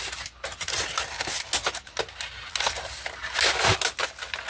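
Cardboard box of colored pencils being opened and its clear plastic tray slid out: irregular scrapes, taps and crinkles of cardboard and plastic, loudest about three and a half seconds in.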